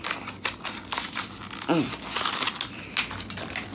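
Packaging of a brush-on nail glue being handled and pulled at, giving a run of small clicks and rustles.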